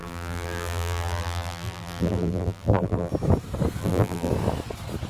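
A motorcycle engine running close by, a steady low note for about two seconds, then pulling away. From about two seconds in, louder choppy, irregular sounds cover it.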